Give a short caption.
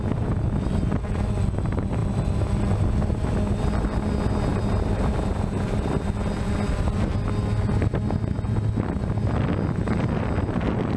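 DJI Phantom quadcopter's motors and propellers humming steadily, heard from the drone's own camera, with wind rushing over the microphone.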